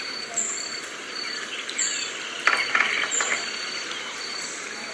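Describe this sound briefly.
Night forest ambience.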